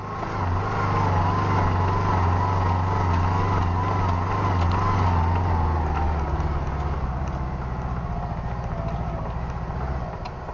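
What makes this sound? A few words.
car engine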